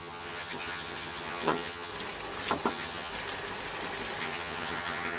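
Chicken pieces and chopped green capsicum sizzling in a pan as they are sautéed. A spatula stirs them with a few scrapes and knocks against the pan, about a second in and twice near the middle.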